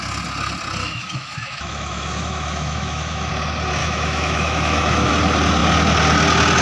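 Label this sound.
tractor engine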